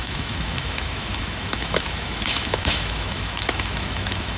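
Sharp clicks and snaps from a campfire grill with meat cooking over a wood fire: scattered single clicks, and two loud snaps about half a second apart in the middle.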